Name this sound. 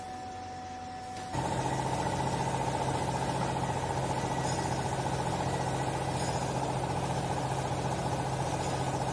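hydraulic baler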